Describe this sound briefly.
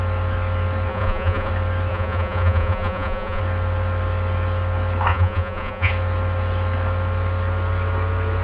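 Steady electrical mains hum on a webcam microphone's recording: a constant low hum with a set of fixed higher tones over it that never change.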